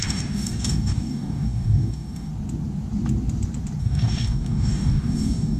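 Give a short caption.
Water splashing and sloshing as a hooked carp swirls at the surface near a landing net in the shallows, with small clicks over a steady low rumble on the microphone.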